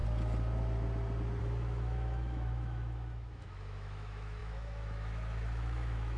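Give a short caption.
John Deere 4044R compact tractor's diesel engine running under load as it drags a box blade over snow and gravel, its pitch drifting up and down with throttle and speed.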